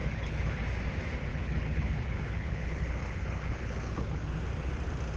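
Steady noise inside a vehicle driving through heavy rain on a flooded road: a low engine and road rumble under the hiss of rain and water.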